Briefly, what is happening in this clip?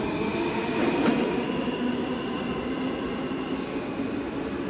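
New York City subway train running with its steel wheels squealing against the rails, over a continuous rumble.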